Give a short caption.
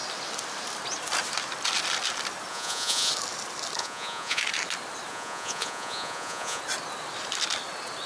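Rustling of dry grass and reeds with scattered sharp clicks and taps as a branch is moved over weathered wooden boards.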